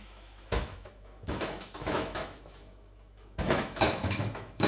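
Kitchen drawers and cupboards opened and shut, with utensils rattling, in a hurried search through the kitchen. A short scuffle, a sharp knock about half a second in, then two spells of clattering.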